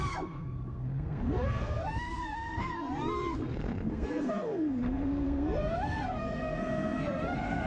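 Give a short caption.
FPV quadcopter's electric motors whining.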